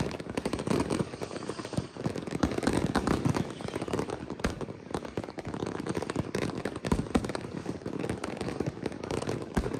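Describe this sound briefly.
Many fireworks going off at once: a dense, unbroken crackle of pops and bangs with no pauses.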